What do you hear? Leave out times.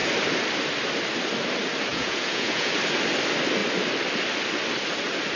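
Ocean surf washing onto a tropical beach.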